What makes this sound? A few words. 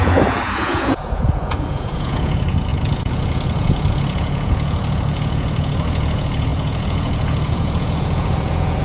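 bus engine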